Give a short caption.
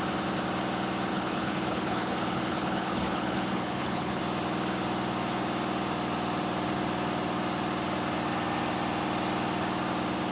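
Richpeace 12-head flat embroidery machine running a test stitch-out: a steady, loud mechanical run with the fast, even rhythm of the needles stitching.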